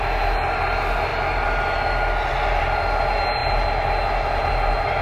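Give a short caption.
Pacific National diesel-electric locomotives running at low power as they shunt slowly along a loop line: a steady engine drone with constant high-pitched whines over it.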